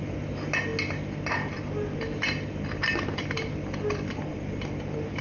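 Light, scattered clicks and clinks of a hand-cranked meat grinder's metal and plastic parts being handled and fitted together, about one every half second to a second.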